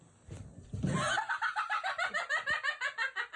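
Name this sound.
voice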